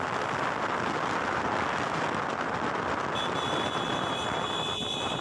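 Wind buffeting the microphone of a riding motorcycle, a loud steady rush. A thin high-pitched tone sounds for about two seconds past the middle.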